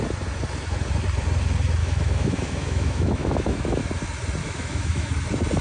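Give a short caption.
Riding on a motorcycle or scooter: a steady low engine and road rumble with wind buffeting the microphone and frequent thumps and rattles.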